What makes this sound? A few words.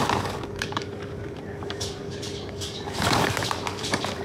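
plastic bag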